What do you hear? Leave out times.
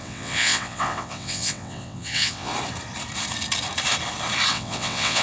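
Dry yellow sand scooped up, trickled and crumbled between fingers against the floor: gritty crunching and hissing grains, coming in uneven runs as the hands squeeze and rub.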